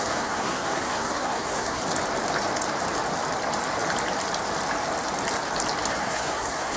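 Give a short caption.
Steady rain falling into a muddy puddle and onto wet soil and leaves: an even patter with many small, sharp drop ticks scattered through it.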